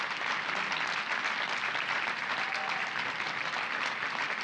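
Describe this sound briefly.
A large audience applauding steadily, a dense, even clatter of many hands clapping.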